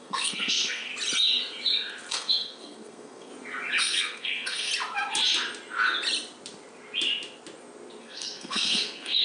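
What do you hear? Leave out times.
Budgerigars chattering and warbling: quick runs of chirps, squawks and sharp clicks, coming in bursts with short lulls between.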